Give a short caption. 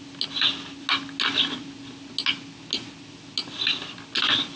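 Computer mouse clicks: about a dozen sharp, irregular clicks, some in quick pairs, as pieces are clicked and dragged on screen. A faint steady hum runs underneath.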